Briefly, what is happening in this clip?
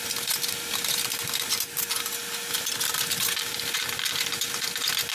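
Hand aviation snips cutting thin aluminium sheet: irregular spells of crisp snipping clicks and crunches, with the loose sheet rattling as it is handled and turned.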